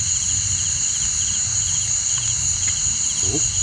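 Insects chirping and trilling: a steady high-pitched drone with a repeated pulsed chirp about twice a second, over a low rumble.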